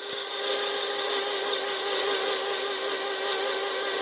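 Electric mixer grinder (mixie) running at a steady speed, grinding in its jar: a steady motor whine over a loud whirring, grinding noise.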